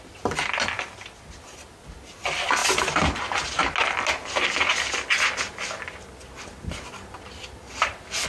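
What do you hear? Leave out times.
A cat nosing and pawing at a cardboard treat puzzle box with a few pieces of dry kibble inside, making irregular scuffs and clicks against the cardboard.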